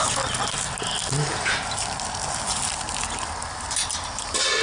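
Backyard chickens clucking faintly, with scattered soft clicks and a brief louder noise near the end.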